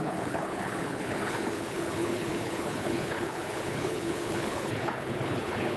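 Large gas burners running steadily under big cooking pots, a continuous rushing noise with a low hum, and a small metal click about four and a half seconds in.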